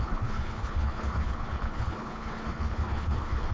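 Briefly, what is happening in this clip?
Typing on a computer keyboard: an irregular run of dull keystrokes as a user name and password are entered, over a faint steady hum.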